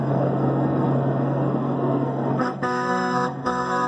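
Semi truck's diesel engine running with a steady drone as the truck approaches, then its air horn blows about two and a half seconds in: a short toot and two longer blasts with brief breaks between them, the last still sounding at the end.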